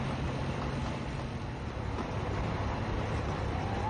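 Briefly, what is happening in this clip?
Narrow gauge diesel locomotive running, its engine drone steady under the rail noise.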